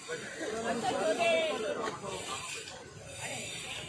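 People talking in the street, their words indistinct.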